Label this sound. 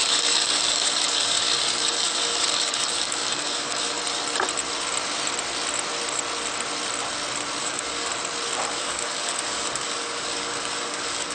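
electric motor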